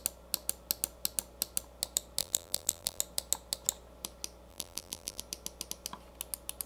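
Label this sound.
mouse button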